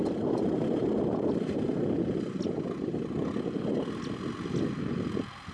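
Kubota M6040SU tractor's diesel engine running under load as it pulls a disc plough through dry soil. It is a steady, rough engine sound that dips briefly near the end.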